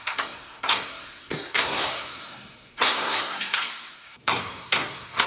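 Metal bangs and knocks on a combine's unloading auger tube while an extension tube is fitted to it: about nine loud, irregular bangs, each echoing briefly.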